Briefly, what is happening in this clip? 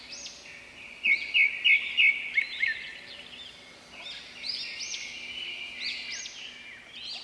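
Wild birds chirping and calling.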